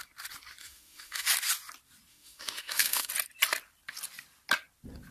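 A cardboard safety matchbox is slid open and wooden matchsticks spill and rattle out onto the cloth, heard as a series of short papery scrapes and clicks. A low thud comes near the end, and then the sound cuts off.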